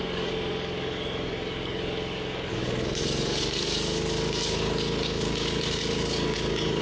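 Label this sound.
welding arc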